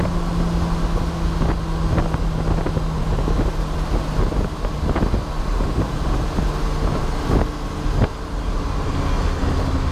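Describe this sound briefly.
Race car engine running under load at speed, heard from inside the car. Its note drifts slowly in pitch, over steady wind and road noise with constant small rattles.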